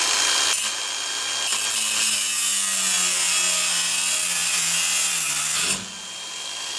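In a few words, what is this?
angle grinder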